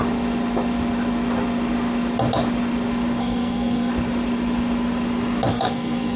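Steady electrical hum with a constant low tone, broken twice by sharp double clicks about three seconds apart, like a switch or relay being thrown on and then off.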